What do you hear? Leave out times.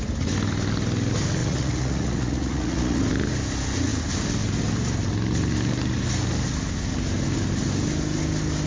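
ATV engine running close-up as the quad crawls along a muddy trail, its pitch rising and falling with the throttle throughout.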